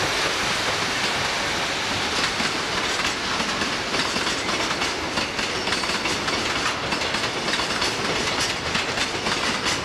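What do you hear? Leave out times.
A freight train of tank wagons, behind an electric locomotive, rolling past close by: a steady rolling rumble with rapid clicking of wheels over the rail joints.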